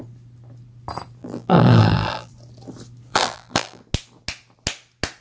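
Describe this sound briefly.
Small metal parts of a padlock and its key clicking as they are handled.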